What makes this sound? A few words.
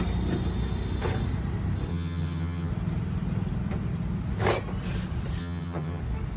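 spatula on pot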